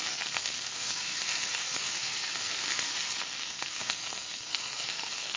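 Monkeyhead mushroom steak frying in oil in a nonstick pan: a steady sizzle with scattered small crackles, while a slotted spatula presses it down.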